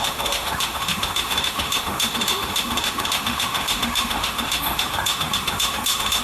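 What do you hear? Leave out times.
Homemade magnet engine rig running.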